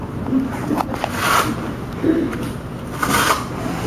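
Police riot gear being handled. There are a few sharp clicks in the first second or so, then two bursts of rustling, about one and a half seconds in and again past three seconds.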